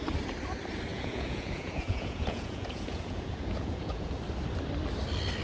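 Wind buffeting the microphone over a steady outdoor rushing noise, with a few faint knocks.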